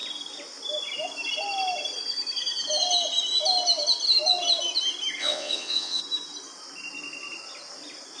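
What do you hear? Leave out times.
Rural evening nature ambience: a steady high chorus of crickets and other insects.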